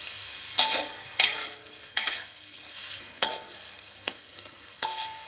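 Metal spatula scraping and clanking against a steel wok as sliced okra is stir-fried. There are about six strokes, each with a short metallic ring, over steady sizzling.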